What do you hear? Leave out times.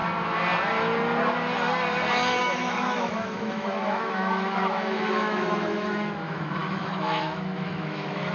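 A pack of four-cylinder Lightning 4 compact race cars running at racing speed, their engines overlapping in a steady drone.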